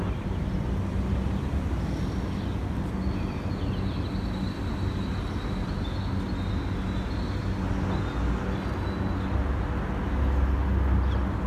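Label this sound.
traffic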